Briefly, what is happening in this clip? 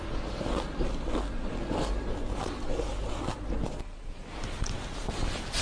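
A person biting into ice close to a lapel microphone: a run of sharp, crisp crunches at irregular spacing.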